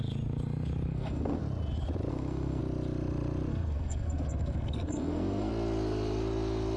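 250 cc dirt bike engine running under throttle while being ridden, its pitch dipping and rising, then climbing about five seconds in and holding higher as the bike accelerates.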